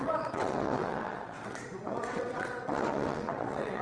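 Two heavy thuds on a wrestling ring, the first about half a second in and the second near three seconds, each followed by the boom of a large hall. Voices come through between them.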